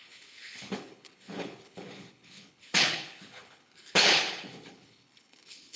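A heavy ash bowl blank being handled and set down on a wood lathe's bed: a series of wooden knocks and clunks, the two loudest about two and a half and four seconds in.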